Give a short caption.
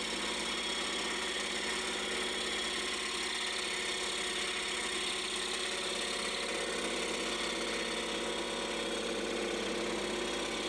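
Scroll saw running steadily, its reciprocating blade cutting slowly through a hard maple blank an inch and a half thick.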